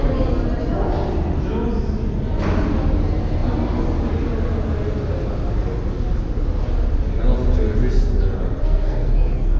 Walking inside a pedestrian tunnel then taking the elevator to the upper part of the town. The sound of steps and people talking in the reverbing tunnel- then the enclosed atmosphere inside the elevator and finally an automatic voice and the opening of the elevator door.
international city scapes - topographic field recordings and social ambiences